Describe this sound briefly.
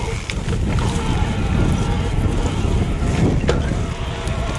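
Wind buffeting the bike-mounted camera's microphone, mixed with the rumble and rattle of a mountain bike's tyres and frame rolling down a dirt trail.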